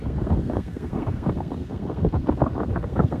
Sound effects > Natural elements and explosions
Wind with Surf and Bell Buoy
Loud wind in the foreground with distant surf hitting the beach, as well as an even more distant bell buoy. Recorded at Menemsha Beach on Martha's Vineyard, right next to Meneshma Harbor where Quint's shack was located in the 1975 film "Jaws".
beach, coast, sea, shore, surf, waves